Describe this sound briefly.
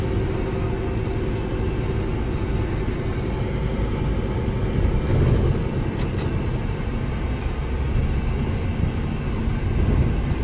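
Scania truck running downhill, heard inside the cab: a steady diesel engine and road rumble with a faint whine that drifts in pitch, and a few brief clicks.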